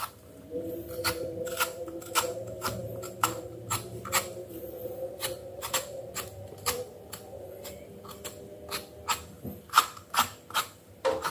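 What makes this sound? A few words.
knife scraping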